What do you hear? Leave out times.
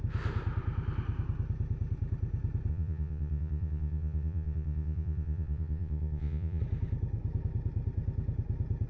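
Indian Scout Bobber's liquid-cooled V-twin engine idling with a steady, even pulse that holds the same pitch throughout, with a few faint brief traffic sounds over it.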